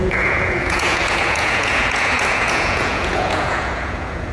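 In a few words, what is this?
applause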